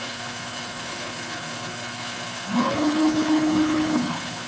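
Altendorf F45 Elmo sliding table saw's powered blade-positioning drive running for about a second and a half, a steady whine that rises in pitch as it starts, moving the blade to its programmed tilt and height. A steady electrical hum underlies it.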